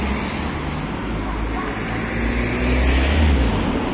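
Low rumble of motor traffic in a city street, swelling to its loudest about three seconds in, then easing off.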